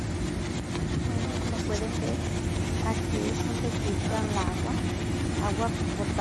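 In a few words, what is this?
engine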